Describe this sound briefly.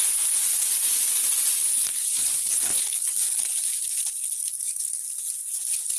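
Dry grass and straw of a munia's woven nest rustling and crackling as fingers part it, close to the microphone.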